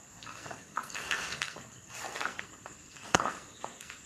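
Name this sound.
footsteps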